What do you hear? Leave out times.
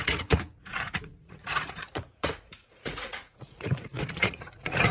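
Wooden toy train track pieces knocking and clattering together as they are handled.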